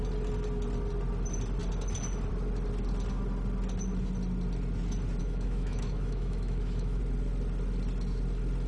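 New Routemaster diesel-electric hybrid double-decker bus on the move, heard from inside the passenger saloon: a steady engine and drivetrain drone with road noise and faint clicks and rattles.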